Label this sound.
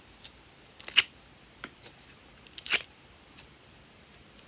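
slime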